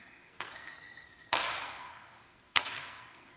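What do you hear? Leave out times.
A basketball bouncing on a gym floor after a shot, about a dozen bounces that come faster and fainter until the ball settles. Each bounce echoes around the large hall.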